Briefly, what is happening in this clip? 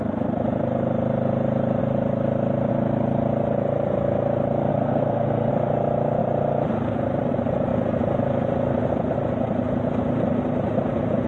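Honda Rebel 500's parallel-twin engine pulling through the gears.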